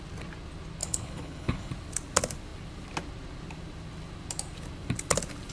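Computer keyboard being typed on in short, irregular key presses, about a dozen scattered clicks, as a notebook code cell is run.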